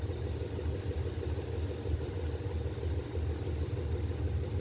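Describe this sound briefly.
GEK-class diesel-electric locomotive idling steadily, a deep even engine rumble.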